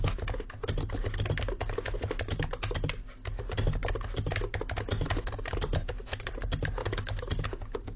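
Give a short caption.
Continuous fast two-handed typing on an ABKO K935P V2 keyboard with Topre-clone electro-capacitive rubber-dome switches (apparently NiZ) under thick PBT Cherry-profile keycaps: a dense stream of keystrokes.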